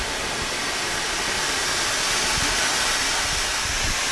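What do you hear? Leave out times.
Steam hissing steadily as it escapes from a historic steam engine's boiler, with a few brief low thumps.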